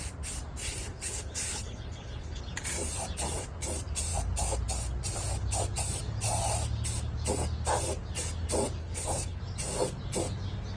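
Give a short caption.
Steady hiss with scattered faint clicks and knocks from hand tools working on a pickup's torsion bar suspension, fitting a torsion bar key.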